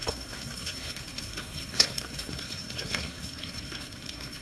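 Fish frying in hot oil in a small pan over a wood fire: a steady sizzle full of small crackles, with one sharp pop about two seconds in.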